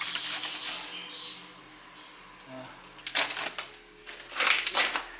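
Loose slate rubble clattering and scraping under boots and hands as someone climbs down a pile of broken slate. The clatter comes in two short bursts, about three and four and a half seconds in.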